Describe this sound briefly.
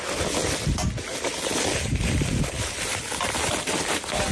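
Plastic bubble wrap rustling and crinkling as a camp heater's parts are unwrapped by hand.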